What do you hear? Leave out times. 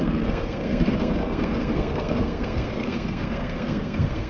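KTM Ultra Fire 27.5-inch mountain bike riding fast over a leaf-covered forest track: steady tyre noise on the leaves and dirt, wind rushing over the microphone, and frequent small knocks and rattles from the bike over bumps.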